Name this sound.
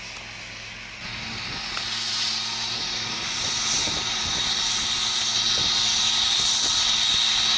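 tractor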